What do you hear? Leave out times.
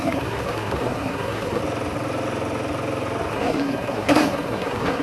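Small gasoline engine of a Kinetic HD Super Split flywheel log splitter running steadily.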